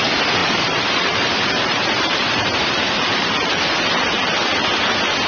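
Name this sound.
rushing water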